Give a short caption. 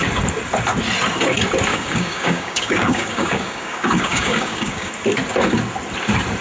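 Choppy river water slapping irregularly against the hull of a drifting boat.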